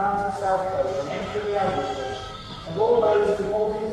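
A choir singing a hymn, the voices holding long notes and moving from pitch to pitch, with a short breath near the middle before the next phrase comes in louder.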